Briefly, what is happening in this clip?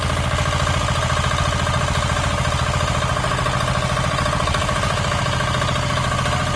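Single-cylinder diesel engine of a Motor Sich walk-behind tractor starting.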